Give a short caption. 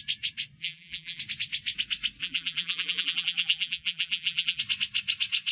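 Songbird's sharp, rasping 'besetan' call.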